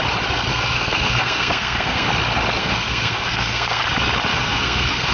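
An engine running steadily with a constant low drone, and wind rushing on the microphone.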